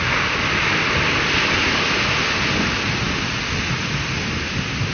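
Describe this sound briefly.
Surf breaking on a sandy beach.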